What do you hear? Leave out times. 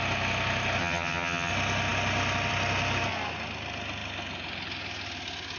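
Swaraj 834 XM tractor's three-cylinder diesel engine revving up and running hard under load, straining to pull a fully loaded sand trolley through sand.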